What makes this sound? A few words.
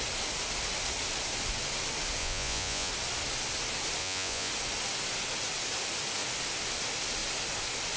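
waterfall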